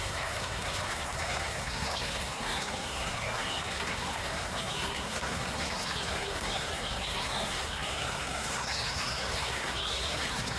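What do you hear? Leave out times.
Steady thin stream of water trickling and splashing from a battery-powered mini water pump's pipe into a small cement tank, with water running out of the tank's outlet pipe.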